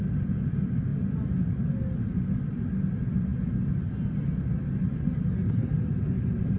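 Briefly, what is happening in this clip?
Airbus A380 cabin noise on final approach: a steady low rumble of engines and airflow.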